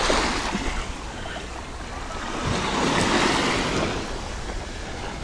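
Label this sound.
sea waves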